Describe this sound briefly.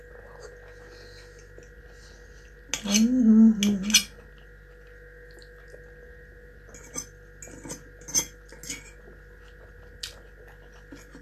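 Eating sounds: a metal fork clicking against a frying pan.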